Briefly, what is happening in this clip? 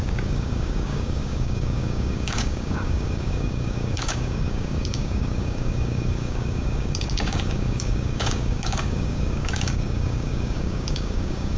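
Typing on a computer keyboard in short bursts of quick keystrokes, with scattered single clicks in between, over a steady low hum.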